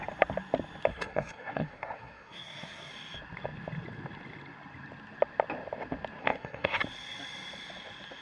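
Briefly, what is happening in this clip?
Underwater recording of a scuba diver breathing through a regulator.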